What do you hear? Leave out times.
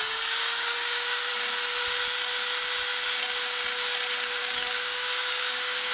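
Rotary die grinder deburring the aluminium case of a Turbo 400 transmission, grinding off casting flash.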